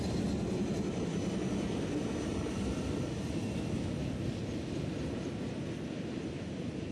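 Double-stack container freight train passing, with its trailing pair of diesel locomotives going by and moving away. It makes a steady low rumble of wheels and engines that slowly fades near the end.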